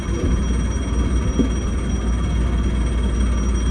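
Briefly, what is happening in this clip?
Electric commuter train heard from inside the driver's cab, creeping slowly to a stop at a terminal platform: a steady low rumble with several thin, steady high-pitched tones.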